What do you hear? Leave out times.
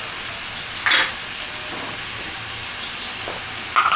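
Snakehead fish and spice paste sizzling steadily in a metal karahi over a gas flame.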